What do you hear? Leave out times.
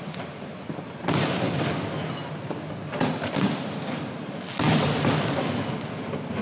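Aerial firework shells bursting.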